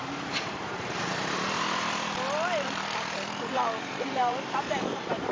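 Motor scooter engine running as it rides off and along the street, with a steady hum under road and wind noise. Voices speak briefly in the middle.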